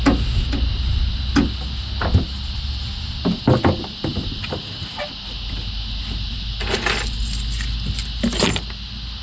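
Scattered clicks, knocks and rattles, as of gear being handled in an aluminium jon boat, over a low steady hum.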